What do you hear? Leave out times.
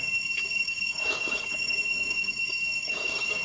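Eating sounds: a few short, wet mouth noises of chewing rice eaten by hand, over a steady high-pitched drone.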